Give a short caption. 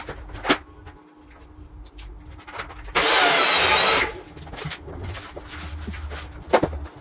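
Hand tools working vinyl flooring planks: scattered knocks and runs of quick hammer taps as planks are fitted.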